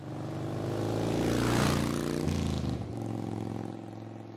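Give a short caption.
A car driving past.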